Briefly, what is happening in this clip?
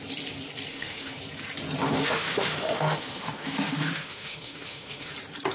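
Kitchen tap water running into a stainless steel sink while raw shrimp are rinsed by hand, with small clicks and knocks from utensils against the strainer and sink.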